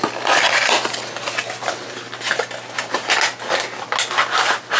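Plastic and cardboard packaging being handled: an irregular string of small clicks, taps and short rustles.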